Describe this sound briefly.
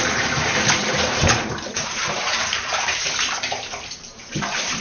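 Bathwater splashing and sloshing in a bathtub as a Cavalier King Charles spaniel puppy is washed by hand.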